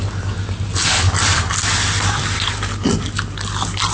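Person biting into and chewing a baked Yorkshire pudding, with irregular crisp, crackly bites.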